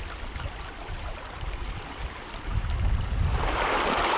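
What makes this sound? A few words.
creek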